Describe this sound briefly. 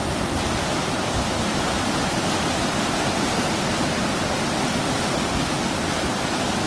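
Steady rushing of whitewater from a river standing wave: rapids churning continuously.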